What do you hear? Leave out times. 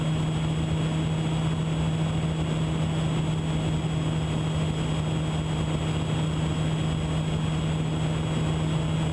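E-flite Park 480 electric motor and propeller of a HobbyZone Super Cub RC plane, heard through a camera mounted on the plane: a steady drone at constant throttle with a thin high whine over a broad rush of noise.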